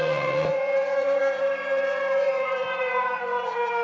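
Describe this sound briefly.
A wailing, siren-like sound played loud through a concert PA, several tones slowly sliding up and down in overlapping swells.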